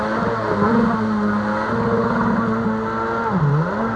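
Jet ski engine running at speed, a steady high drone that dips briefly in pitch and climbs back about three seconds in.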